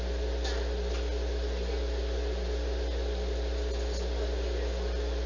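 Steady low electrical hum of room tone, with a few faint clicks and taps about half a second in and again near the middle.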